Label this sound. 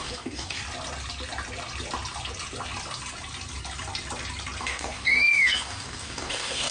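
water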